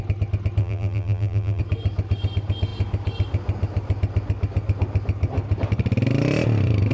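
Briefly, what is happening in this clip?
Honda CG125's single-cylinder four-stroke engine running through its new genuine Atlas Honda silencer, freshly started from cold.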